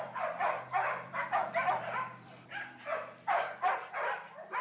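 A dog barking in quick runs of short barks, with a brief lull about halfway through.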